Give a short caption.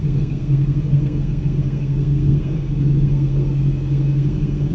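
Boat motor running steadily at low speed, a constant low hum.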